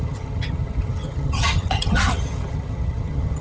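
Police scanner radio between transmissions: a steady low hum with a few crackles and short noise bursts about one to two seconds in.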